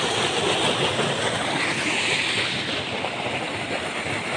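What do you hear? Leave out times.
Muddy water gushing fast through an opened drain in a paddy field's earthen bund, a loud, steady rush of white water as the flooded field is drained.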